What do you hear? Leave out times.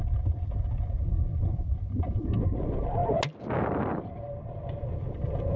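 Wind buffeting the microphone of a rocket's onboard camera during descent: a steady low rumble with scattered clicks and rattles from the airframe.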